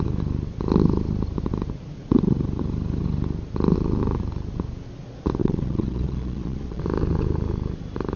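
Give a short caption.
Domestic cats purring close to the microphone, a low continuous rumble that swells and dips with each breath in an even rhythm.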